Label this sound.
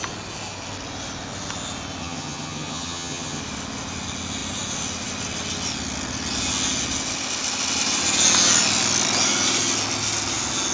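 RC airplane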